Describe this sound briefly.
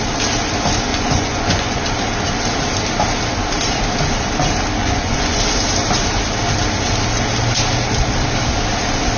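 Chopped ginger, garlic and spring onions sizzling in hot oil in a nonstick wok, with the spatula stirring and scraping through them.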